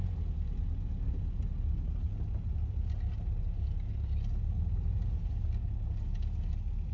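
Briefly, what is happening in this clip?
A classic MG sports car's engine running steadily at low speed, heard from inside the cabin as the car rolls slowly along, with a deep rumble.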